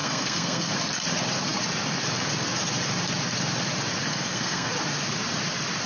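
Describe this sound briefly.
Dry leaf litter crackling and rustling under macaques moving about.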